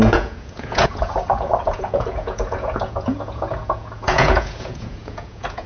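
Clicks from the lid and handle of a Keurig K10 single-cup brewer being worked: a sharp click about a second in and a louder one a little past four seconds, with faint small ticks between.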